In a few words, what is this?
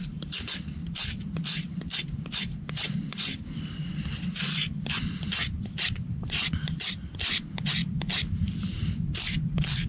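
knife carving wood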